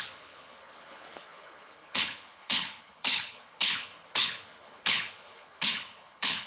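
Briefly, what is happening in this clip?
Hammer blows on the top of a steel star picket (fence post), driving it into the ground: a few scattered blows.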